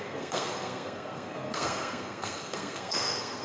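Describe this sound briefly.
Badminton doubles rally.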